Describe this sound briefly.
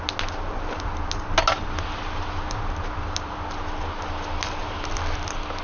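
A few scattered sharp clinks and crackles as steel tongs work the hot hammer head in the coals of a wood-fired forge, over a faint steady hum.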